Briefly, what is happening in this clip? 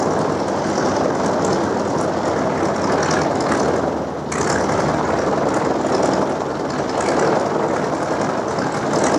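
Boeing Stearman biplane's radial engine running steadily.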